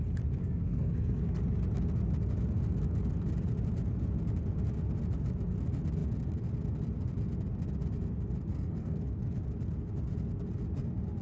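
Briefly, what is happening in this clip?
Cabin noise of a Lufthansa Airbus A330-300 just after landing.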